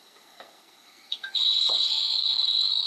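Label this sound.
high-pitched sound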